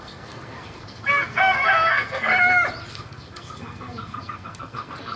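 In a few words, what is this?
rooster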